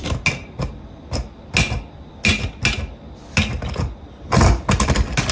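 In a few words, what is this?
toy cars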